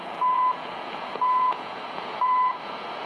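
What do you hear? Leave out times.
CHU Canada's shortwave time signal on 7850 kHz, heard through a world band radio.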